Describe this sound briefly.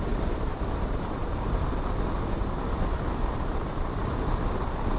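Car on the move: steady road and engine rumble, with a faint high whine that wavers in pitch.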